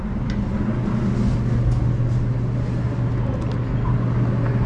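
Restaurant kitchen background during service: a steady low machine hum with a few light clicks and taps of utensils.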